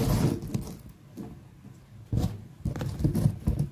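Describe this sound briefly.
Handling noise from hands-on electrical work at a spa heater.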